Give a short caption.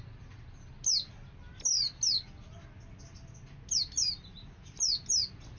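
Caged white-eye (pleci) giving its double call.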